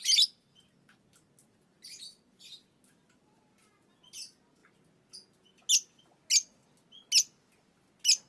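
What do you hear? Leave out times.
Young Fischer's lovebird giving sharp single chirps scattered through.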